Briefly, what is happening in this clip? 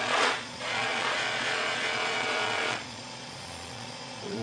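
Polishing wheel of a sharpening machine running, with a chisel held against it on polishing compound.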